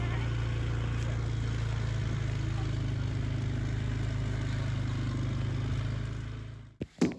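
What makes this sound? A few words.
ATV engine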